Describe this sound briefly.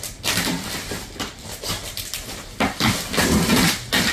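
Scattered faint bumps, clicks and rustles of things being handled and moved about.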